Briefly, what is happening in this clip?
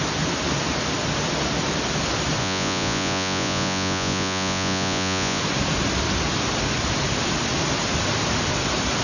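Dry Falls, a large waterfall, rushing steadily as a dense, unbroken wash of water noise, heard from close by on the walkway behind the falling curtain of water.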